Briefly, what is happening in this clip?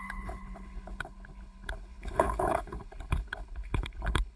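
Paintball marker firing.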